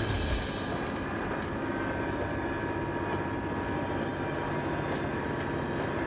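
JR Shikoku 2000 series diesel railcar running at speed, its engine and wheels on the rails making a steady, continuous noise.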